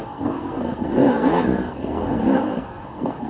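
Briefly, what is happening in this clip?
Enduro dirt bike engine revving in repeated bursts as it picks its way over rocky single track.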